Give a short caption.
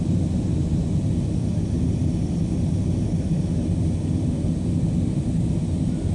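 Steady cabin noise of a jet airliner in its climb after takeoff: the engine and airflow rumble heard from inside the cabin.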